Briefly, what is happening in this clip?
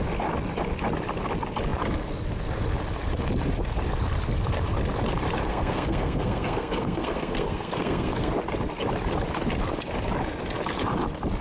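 Specialized Turbo Levo e-mountain bike descending a loose, rocky dirt trail: tyres crunching over gravel and stones and the bike rattling over bumps, with wind rushing over the camera microphone.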